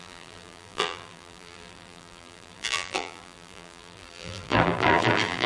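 Candle jars knocking and clinking against a cabinet shelf as they are moved around: single knocks about half a second in and about two and a half seconds in, then a quick run of louder knocks near the end.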